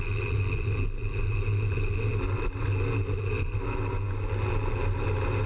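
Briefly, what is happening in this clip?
Steady, loud rumble of a mountain bike rolling fast over a dirt trail: tyre and trail noise mixed with wind on the bike-mounted camera.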